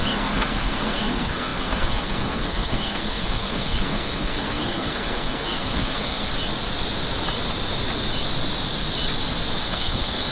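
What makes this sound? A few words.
insects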